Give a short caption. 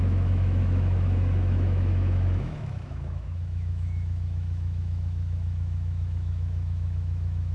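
Narrowboat engine running steadily with the boat under way.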